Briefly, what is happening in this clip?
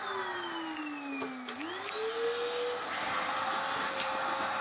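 Vacuum cleaner running steadily, its hose nozzle drawn through a dog's thick coat.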